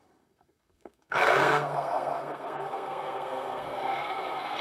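Immersion blender switched on about a second in and running steadily in a tall glass jar of homemade mayonnaise, blending in the hot thickened starch paste.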